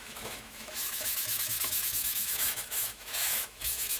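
Corrugated cardboard being wiped by hand to clean off wet white paint splatters: a scratchy rubbing in repeated strokes. It starts about a second in and breaks off briefly a few times near the end.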